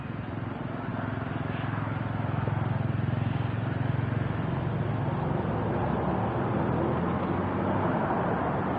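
A steady low rumble with a hum, like a motor running, growing louder over the first few seconds and then holding.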